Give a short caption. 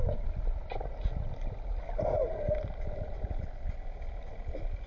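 Underwater sound of spinner dolphins: a low rumble and gurgle of water around the camera, with a few faint rising dolphin whistles and scattered sharp clicks and knocks.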